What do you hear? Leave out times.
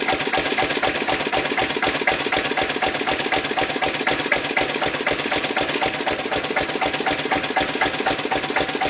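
Lister CS single-cylinder diesel stationary engine running steadily, with a rapid, even beat.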